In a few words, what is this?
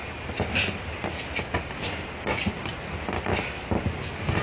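embroidery needle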